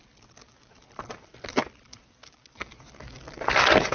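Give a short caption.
Trading-card foil pack wrappers being handled and torn.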